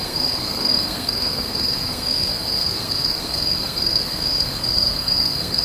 Soundscapes > Nature
Evening countryside atmosphere with crickets. Field recording on the island of Ikaria, Greece.